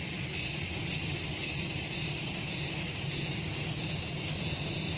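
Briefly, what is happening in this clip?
Insects droning in a steady, high, even hiss with faint regular pulsing.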